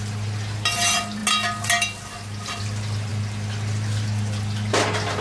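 Metal spoon knocking and scraping against a skillet several times, ringing, as browned sausage is tapped out of it, then one more clank about five seconds in. A steady low hum runs underneath.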